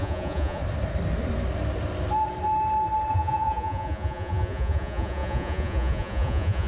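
Tourist road train riding, its engine and carriages making a steady low rumble and rattle. About two seconds in, a horn sounds one steady pitch for about a second and a half, in a few short blasts.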